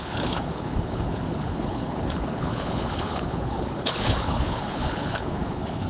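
Cordless power driver spinning a 3/8 socket to back out bolts from a steel actuator housing, in three short runs, the last about a second and a half long.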